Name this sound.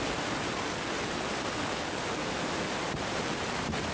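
fireworks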